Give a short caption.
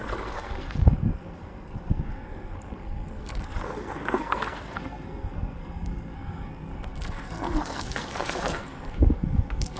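A kayak moving through calm water.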